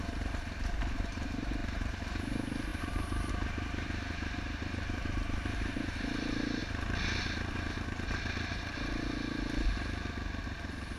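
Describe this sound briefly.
Yamaha XT250's single-cylinder four-stroke engine running under way, its note shifting up and down as the rider works the throttle, with scattered knocks and rattles from the bike going over the rough dirt trail.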